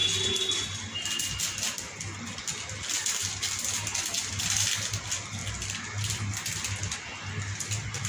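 Thick tomato-chilli pasta sauce simmering in a pan on a gas burner, a steady crackling of bubbles popping and spitting. A brief high ringing tone sounds in the first second.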